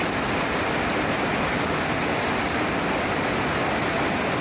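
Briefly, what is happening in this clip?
Steady rain falling with no wind onto wet gravel ground and puddles, an even hiss that holds at the same level throughout.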